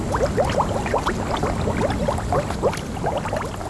Caldara di Manziana - Small mud pools
A little puddle with boiling mud. Some crickets and bird chirps in the distance, along with other animals calls fro the near wood.
The audio has been cropped to eliminate plane's noises from the near airport.
No other modifications has been done.
TASCAM DR100 MKII
Manziana RM, Italy